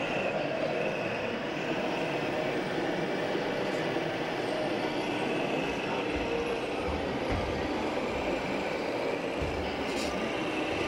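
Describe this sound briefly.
Steady mechanical running noise of radio-controlled model trucks driving on an indoor track, mixed with the general din of a large hall.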